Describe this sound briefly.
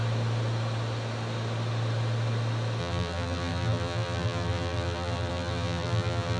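Cabin drone of a Cessna 310Q's two six-cylinder piston engines and propellers in cruise flight, a steady low hum under a broad rush of noise.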